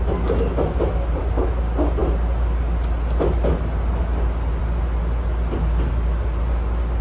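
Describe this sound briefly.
Chichibu Railway 7500 series electric train running, heard from on board: a steady low rumble of wheels and running gear on continuous welded rail, with no rhythmic clickety-clack of rail joints.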